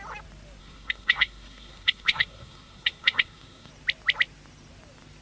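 Quail calling: a short harsh call just after the start, then four quick three-note phrases, about one a second.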